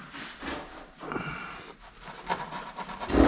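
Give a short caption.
A rough fieldstone being pressed and worked by hand into wet mortar: irregular scraping and rubbing of stone against mortar.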